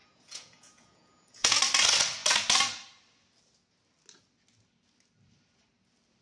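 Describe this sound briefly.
Metal parts and hand tools being handled at a pad printing machine during ink cup installation.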